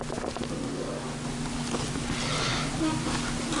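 HP dv6 laptop lid being lifted open by hand: a quick run of sharp clicks and taps in the first half second, then quieter scattered handling and rubbing over a faint steady hum.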